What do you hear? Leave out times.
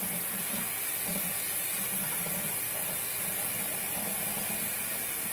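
Steady background hiss.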